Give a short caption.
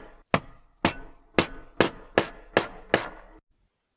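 Hammer striking a steel punch to set brass rivets in a sheet-metal lantern plate. It starts with a couple of single blows.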